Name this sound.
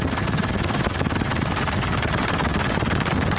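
jet engine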